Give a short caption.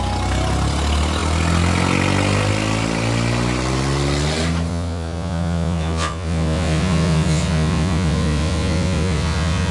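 Diesel engines of a Kubota MU5501 and a New Holland 3600 tractor revving up under full load while pulling against each other.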